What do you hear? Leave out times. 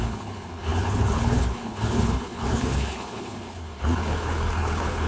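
Compound-turbocharged 12-valve Cummins inline-six diesel running just after its first start.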